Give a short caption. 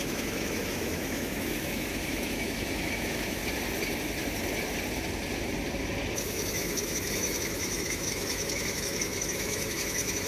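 Tractor-driven grain thresher running steadily under load, a Mahindra Yuvo Tech Plus 575 DI diesel tractor turning its drum and blower as straw is fed in and chaff is blown out. The tone shifts abruptly a few times.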